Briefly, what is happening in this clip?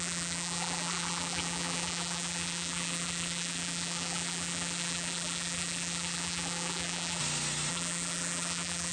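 Pressure washer running steadily, with a constant low hum under the hiss of the high-pressure water jet striking the log walls.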